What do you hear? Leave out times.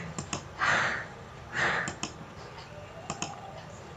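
Computer mouse clicking: scattered single clicks over a faint hiss as sketch corners are picked one by one.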